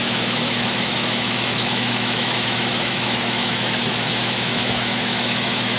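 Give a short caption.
Steady low hum with an even hiss, from aquarium pumps and circulating water, holding constant throughout.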